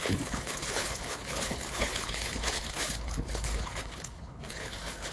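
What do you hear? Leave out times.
Clear plastic zip-top bags of action figures crinkling and rustling as hands rummage through them in a plastic tote.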